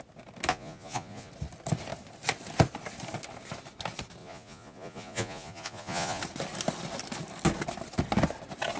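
Fingers picking at and tearing the packing tape on a cardboard shipping box and pulling at its flaps: a run of sharp clicks and scratches on the cardboard, with a longer tearing, scraping rustle in the later seconds.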